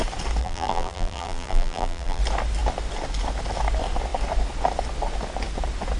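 Shod horses walking on a dirt trail, hooves clip-clopping in an irregular beat over a steady low rumble.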